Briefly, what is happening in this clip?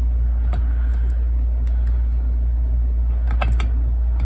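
Light, scattered plastic clicks and taps as small plastic dolls are picked up and set down on a metal tray.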